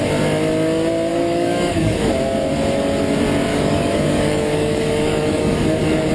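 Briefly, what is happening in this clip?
BMW M3 race car's straight-six engine heard from inside the stripped cabin at racing speed. It revs up through the gears.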